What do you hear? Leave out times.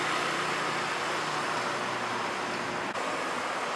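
Urban road traffic: a steady wash of passing vehicles with a low engine hum.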